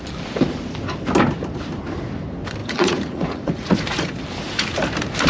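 A string of sharp knocks and clatters as fishing gear and containers are handled on the deck of a small boat.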